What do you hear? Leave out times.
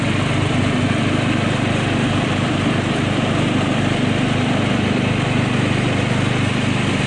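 Murray 12 hp riding lawn mower running steadily under load while mowing tall grass, its engine and cutting deck sounding at an even level.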